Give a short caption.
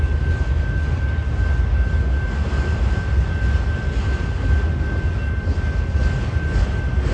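Freight train cars, autoracks and intermodal well cars, rolling steadily past: a deep, even rumble of wheels on rail, with a thin steady high tone over it.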